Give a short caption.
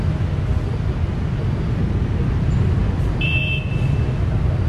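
Steady road traffic and a low rumble heard from the open top deck of a moving double-decker bus, with motorbikes and cars close alongside.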